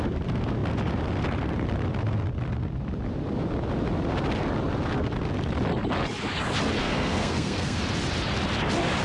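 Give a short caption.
Rushing freefall wind buffeting a hand-held action camera's microphone during a tandem skydive: a loud, steady roar heaviest in the low end.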